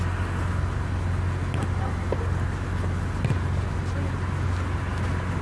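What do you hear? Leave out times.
Volleyball being played.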